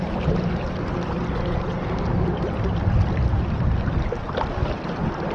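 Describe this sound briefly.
Steady rush of river current, strongest at the low end.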